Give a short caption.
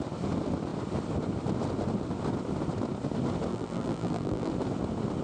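Wind rushing over a microphone held out of a passenger train's window at speed, over the train's steady running noise. Steady throughout, with no single knock or horn standing out.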